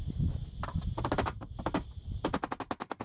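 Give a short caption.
A cordless drill running briefly and stopping.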